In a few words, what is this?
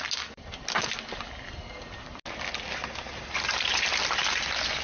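car tyre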